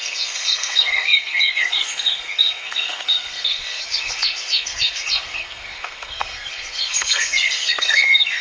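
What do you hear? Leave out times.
A busy chorus of many small birds chirping and trilling together.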